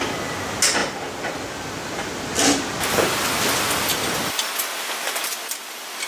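A few knocks, then light metallic clicks near the end as a spanner is worked on a lathe's levelling foot, over a steady hiss.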